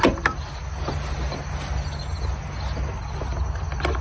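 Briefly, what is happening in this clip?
Wooden chicken coop being opened by hand to check the nest boxes: a few sharp knocks and clunks of wood.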